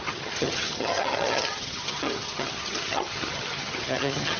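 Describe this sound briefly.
Beaten egg sizzling in a hot nonstick frying pan while wooden chopsticks stir and scrape through it, with scattered clicks of the sticks against the pan.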